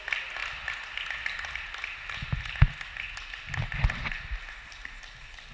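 Light, scattered hand clapping in a large sports hall, with a few dull thumps, the loudest about two and a half seconds in.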